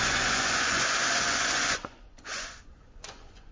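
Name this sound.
cordless drill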